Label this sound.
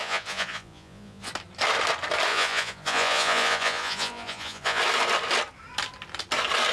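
snail shells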